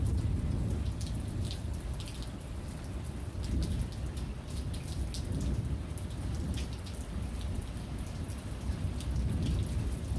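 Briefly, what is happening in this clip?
Rain falling.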